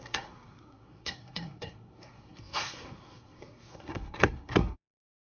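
Metal tools clinking and knocking irregularly against a car's rear brake caliper bracket as a wrench is set on its bolts, with a short scrape about three seconds in and two louder knocks just before the sound cuts off abruptly.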